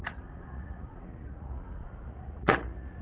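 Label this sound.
airsoft pistol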